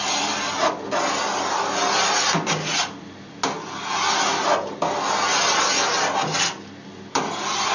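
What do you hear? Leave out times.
Long knife drawn again and again through set cheese curd in a stainless steel pan, the blade scraping along the metal.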